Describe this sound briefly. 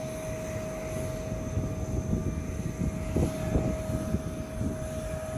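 Airbus A350-1000 jet airliner sounding on the apron: a steady high whine held throughout over a loud, uneven low rumble.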